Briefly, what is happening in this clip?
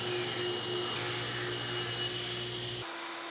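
Table saw motor running steadily while small maple parts are cut on a jig.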